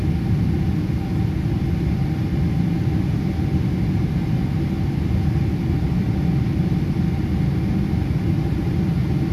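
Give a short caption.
Steady low rumble of a Boeing 777 in flight, heard inside the passenger cabin: jet engine noise and rushing air, with a faint steady hum above it.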